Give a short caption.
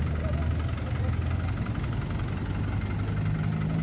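Street traffic: vehicle engines running close by.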